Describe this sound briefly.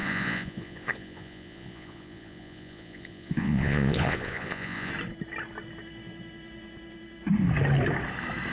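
A diver breathing through a scuba regulator underwater.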